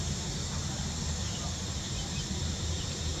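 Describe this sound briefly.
Steady outdoor background: a continuous high-pitched insect chorus, crickets or cicadas, over a low steady rumble, with a few faint short chirps.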